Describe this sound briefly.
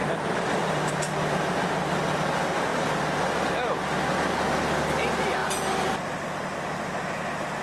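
D13E diesel locomotive running with a loud, steady engine drone and low hum.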